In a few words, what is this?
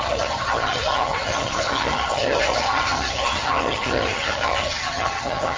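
draining liquid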